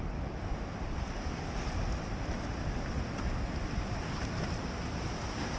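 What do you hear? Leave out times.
Ocean surf washing and foaming through shallow water, with wind buffeting the microphone as a steady low rumble.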